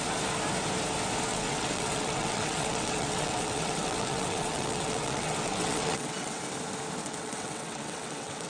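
Cocoa bean peeling machine running: a steady mechanical hum with one held tone over a dense, even hiss. About six seconds in, the sound drops quieter and loses its low rumble.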